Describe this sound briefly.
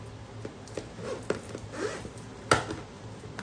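Rustling and handling noises with scattered clicks.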